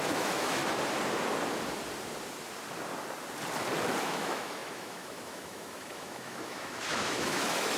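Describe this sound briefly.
Sea waves breaking and washing in.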